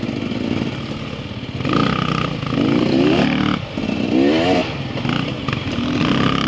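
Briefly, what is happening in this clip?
Dirt bike engines revving, their pitch climbing and dropping again and again with the throttle, the nearest being the filming rider's own bike.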